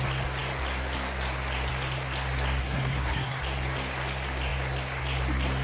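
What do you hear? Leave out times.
Studio audience applauding, with a low steady hum underneath.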